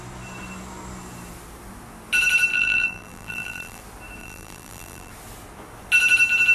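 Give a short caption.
Phone alarm ringing to wake a sleeper.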